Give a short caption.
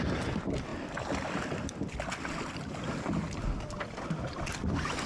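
Wind on the microphone and water lapping around a floating fishing raft, with irregular knocks and rustles from a landing net and pliers as a fish is unhooked.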